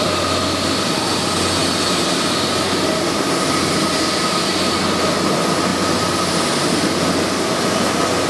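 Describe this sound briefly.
Loud, steady machine noise: a hum under a rushing noise.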